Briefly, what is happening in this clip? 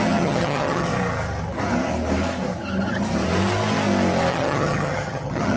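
Motor vehicle engine revving hard with tyres squealing and skidding, as in a burnout, the squeal swelling and easing several times.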